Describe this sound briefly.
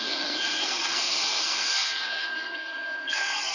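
Table saw running with a steady whine while its blade cuts strips off a glued-up garapeira and maçaranduba board, with harsher cutting noise coming and going over several passes.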